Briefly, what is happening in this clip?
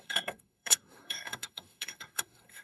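Irregular metallic clicking and ticking from a homemade puller as it draws the cylinder liner out of a DT-20 tractor engine block.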